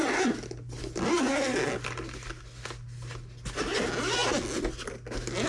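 Zipper on a DJI Mavic Mini Fly More fabric carrying case being run around the case's edge in several drawn-out strokes, over a steady low hum.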